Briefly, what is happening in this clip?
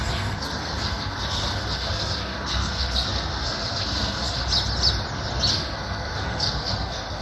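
Many birds chirping and calling at once, unseen in the fog, over a steady low background noise.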